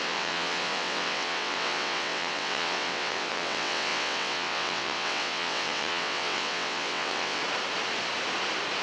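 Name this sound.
dam release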